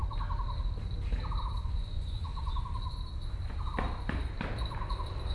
Sitting in the park, Construction noise, Birdsong, Insects sound, Aircraft flying through
Binaural recordings
Taipei City, Taiwan, 15 March 2014